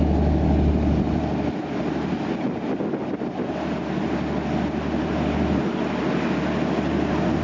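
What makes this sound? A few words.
ferry engine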